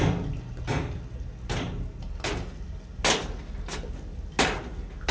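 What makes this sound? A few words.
footsteps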